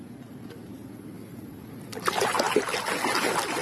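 Water splashing and sloshing as a hand swishes a toy through it, starting about two seconds in over a quieter steady water background.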